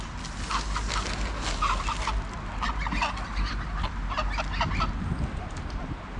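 Greylag geese giving short, soft calls in quick runs while grazing, quieter for the last couple of seconds, over a steady low rumble.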